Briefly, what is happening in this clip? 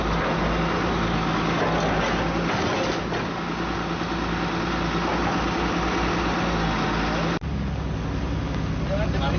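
Heavy diesel engines of a Cat 312B excavator and a loaded truck running hard while the truck is pushed through deep mud, with people's voices over them.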